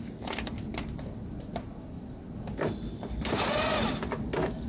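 Electric screwdriver running briefly about three and a half seconds in, its motor pitch rising and falling as it drives a screw back into a rice cooker's plastic casing. Scattered light clicks of handling come before it.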